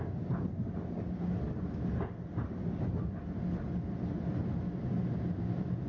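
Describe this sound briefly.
Metro-North M7A electric multiple-unit train heard from inside the car while running: a steady electric hum over the rumble of the wheels on the rails, with occasional clicks of the wheels passing over rail joints.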